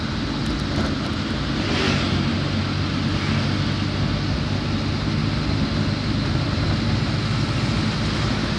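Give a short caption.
Steady engine drone and tyre noise from inside a moving car on a wet road.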